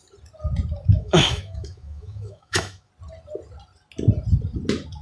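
A few sharp clicks and knocks of hard objects being handled, spaced a second or more apart, with low rumbling handling noise between them.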